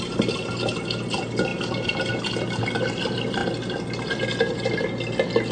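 Vodka pouring steadily from its bottle into a glass decanter, the liquid splashing as the decanter fills.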